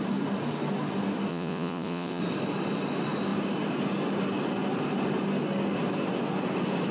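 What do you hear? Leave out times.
Hokuriku Shinkansen train (E7-series type) running in along the platform and slowing.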